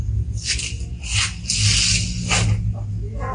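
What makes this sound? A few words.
animal call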